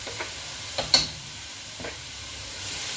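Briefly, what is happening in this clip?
Onion, tomato and seasonings frying in oil in a metal pot while a spoon stirs and knocks against the pot.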